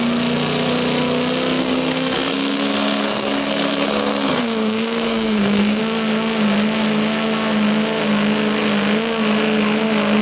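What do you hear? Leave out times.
Ford Super Duty pickup's engine held at high revs under load while it pulls a weight-transfer sled.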